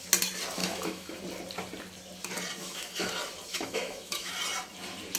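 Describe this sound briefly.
Spatula stirring and scraping mutton pieces around a metal kadhai as they fry in thick masala, the curry sizzling underneath.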